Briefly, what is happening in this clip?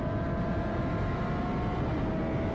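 Superbike engine accelerating at speed under a steady rush of wind.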